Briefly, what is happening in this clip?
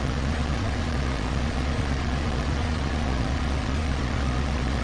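Steady hiss of a gas torch flame preheating a copper part for silver soldering, with a steady low hum underneath.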